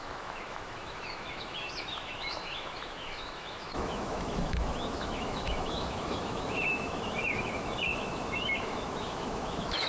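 Small songbirds chirping and twittering in short, scattered calls over a faint steady outdoor hiss, with one soft low bump about four and a half seconds in.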